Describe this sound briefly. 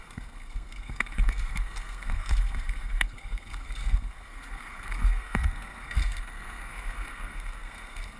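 Downhill mountain bike ridden fast over a dirt forest trail: tyres running over the ground and the bike rattling and knocking over bumps, with wind rumbling on the GoPro's microphone.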